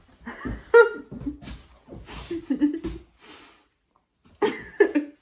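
Young women giggling and laughing breathily in short bursts, with a brief lull a little before the end.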